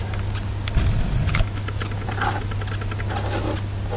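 Handling noise of plastic lip gloss tubes being moved in the fingers: small ticks and rustles, with a louder knocking rustle about a second in, over a steady low hum.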